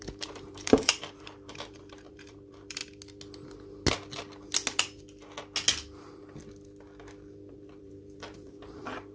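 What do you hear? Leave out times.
Automatic wire stripper snapping shut and springing open as it strips the insulation off the ends of short wires.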